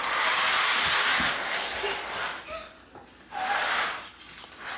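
Plastic laundry basket scraping across a concrete floor as it is pushed along, a long slide of about two and a half seconds and then a shorter one about three and a half seconds in.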